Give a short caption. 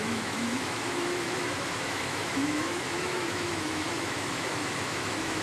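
Steady heavy rain falling on coconut palm fronds and a clay-tile roof, an even rushing hiss.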